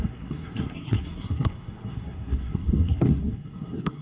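Irregular knocks and clunks on an aluminium boat as a crab pot rope is hauled in by hand, over a low steady rumble.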